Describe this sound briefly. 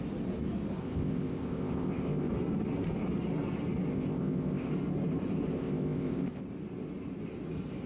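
Homemade propane forge running: the burner gives a steady low rush of flame.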